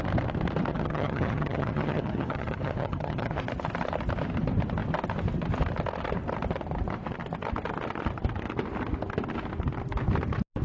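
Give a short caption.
Aerial fireworks going off in a continuous barrage: many bangs and crackles overlapping without a break.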